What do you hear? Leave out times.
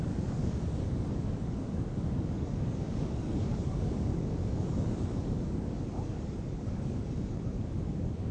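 Wind buffeting the microphone over the steady wash of surf breaking on the rocks.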